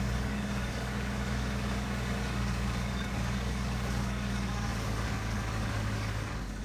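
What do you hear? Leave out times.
Compact farm tractor's engine running steadily under way as the tractor drives along a sugarcane row.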